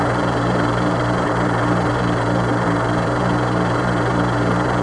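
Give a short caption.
Open radio link with no one transmitting: steady hiss and static over a low hum.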